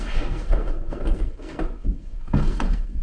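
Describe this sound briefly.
Cats play-fighting.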